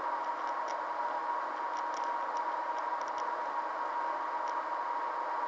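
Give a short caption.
Steady hiss with a constant high tone underneath and faint, irregular ticks.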